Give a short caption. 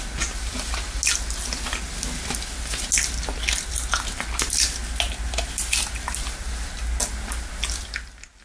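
Close-miked eating of steamed snow crab: scattered wet chewing and mouth clicks.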